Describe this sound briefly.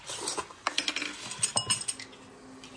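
Metal spoon clinking and scraping against halved beef marrow bones, with many short sharp clicks, mixed with wet slurping and sucking as the marrow is eaten straight from the bone.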